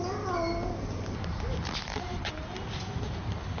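A toddler's short, high-pitched, wordless vocal sounds: one gliding cry near the start and a shorter one past the middle. A few sharp clicks come about two seconds in.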